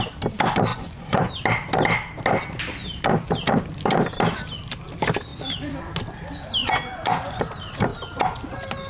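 Meat cleavers chopping through raw pork legs on thick round wooden chopping blocks: a run of sharp chops, about three a second for the first half, then fewer and more spaced out.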